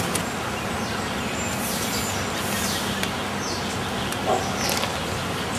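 Steady outdoor background hiss, with a few faint bird chirps about one and a half to two and a half seconds in.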